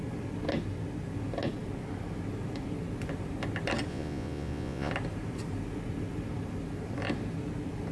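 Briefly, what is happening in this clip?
Small pointed metal carving tool scraping along grooves in a block of blue jeweler's carving wax.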